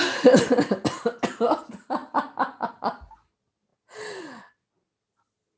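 A woman laughing in a run of quick bursts for about three seconds that trails off, then a short breathy sigh falling in pitch.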